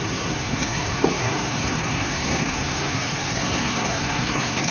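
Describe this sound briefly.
Steady, even hiss of food cooking on a gas stove: the sauce sizzling in the frying pan, with the pot of broth at the boil.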